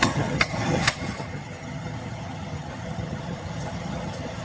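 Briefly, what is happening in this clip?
Lathe spinning a truck flywheel in its chuck, running with a steady hum, with a few sharp metallic knocks.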